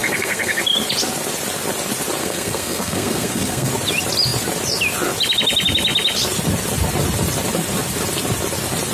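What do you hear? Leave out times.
Steady rain hissing.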